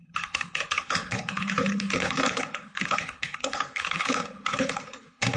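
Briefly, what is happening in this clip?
Rapid typing on a computer keyboard: quick bursts of keystrokes broken by a few short pauses.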